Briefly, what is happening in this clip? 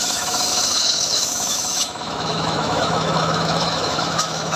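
Homemade table-mounted circular saw ripping mahogany lengthwise, several cuts one after another, with the blade easing briefly between passes.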